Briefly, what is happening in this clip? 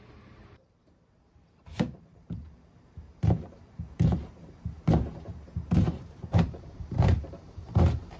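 Kitchen knife chopping an onion on a cutting board: about twenty sharp chops, each a knock of the blade against the board, unevenly spaced with short pauses.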